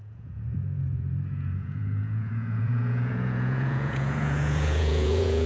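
A motor vehicle's engine and tyres approaching and drawing close, growing steadily louder over several seconds and loudest near the end as it comes by.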